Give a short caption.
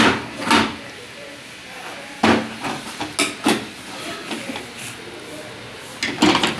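Hard plastic knocks and clicks as a washer-dryer's control panel housing and display board are handled and taken apart. Scattered single knocks.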